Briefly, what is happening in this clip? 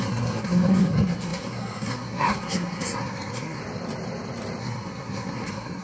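Interior of a 2000 Volvo 7000A articulated bus on the move: a low running rumble throughout.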